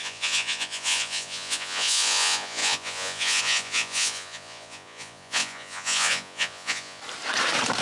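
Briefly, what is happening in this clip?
Handling of camping gear: a fabric gear bag rustling.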